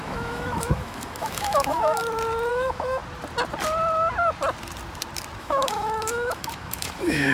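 Chickens calling while they feed on cabbage: about four drawn-out calls of fairly even pitch, the happy noises hens make over a favourite food, with a few light ticks between them.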